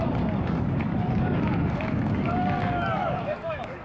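Shouts and calls from football players and spectators, heard through pitch-side match audio over a steady low rumble of outdoor noise.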